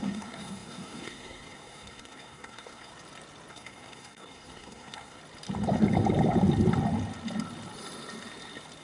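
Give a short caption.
Scuba diver's exhaled breath bubbling out of the regulator, heard underwater.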